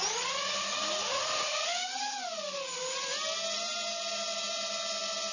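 DJI FPV drone's motors and propellers spinning up and lifting off, a whine rising in pitch over the first two seconds, dipping briefly about three seconds in, then settling into a steady hover whir. It is heard close up from a camera mounted on the drone itself.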